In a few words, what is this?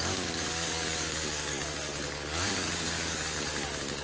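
chainsaw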